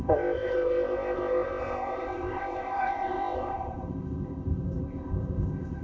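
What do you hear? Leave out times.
Nathan K3LA five-chime air horn on a Union Pacific AC44C6M diesel locomotive sounding one short blast.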